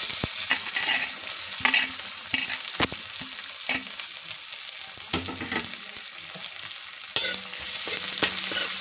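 Chopped onions sizzling in hot oil in a metal kadai, the sizzle jumping up suddenly as they go in, with occasional knocks and scrapes of stirring against the pan.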